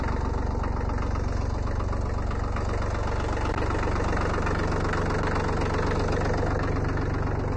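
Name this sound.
tractor engine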